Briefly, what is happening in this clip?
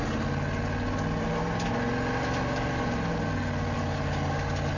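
1987 GMC 1500 pickup's engine heard from inside the cab while driving, its pitch rising and falling several times as it speeds up and eases off.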